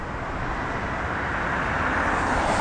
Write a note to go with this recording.
a landing plane flying over and traffic passing by.